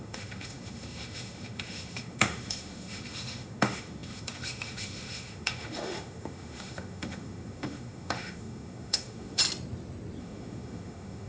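Spatula knocking and scraping against a ceramic-coated pan while stirring seeds in oil: a scatter of sharp clicks, two louder knocks early on and a quick pair near the end.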